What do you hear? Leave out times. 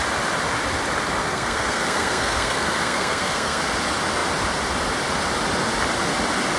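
Ocean surf washing on a beach: a steady, even hiss with little rise and fall.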